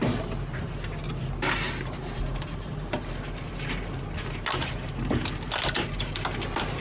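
Hands handling a cardboard advent calendar and small plastic toy pieces: scattered sharp clicks and taps, most of them bunched between about four and a half and six and a half seconds in, over a low steady hum.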